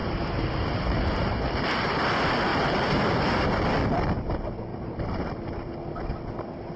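Wind rushing over the microphone and road noise from a moving vehicle, loud and steady with a faint engine hum, easing somewhat about four seconds in.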